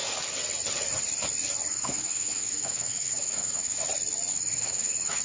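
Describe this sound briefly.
Insects shrilling in a steady, high-pitched, quiet drone, with a few faint scattered ticks.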